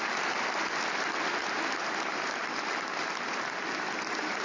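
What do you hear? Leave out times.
Large concert audience applauding.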